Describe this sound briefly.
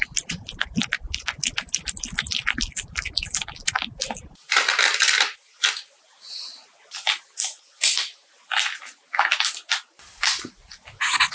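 A kitten eating close to the microphone: a fast, dense run of small wet chewing and lapping clicks.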